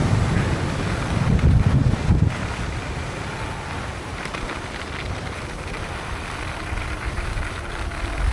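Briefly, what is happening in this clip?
Wind buffeting a helmet-mounted camera's microphone on a fast ski run, with the hiss of skis sliding and carving on snow.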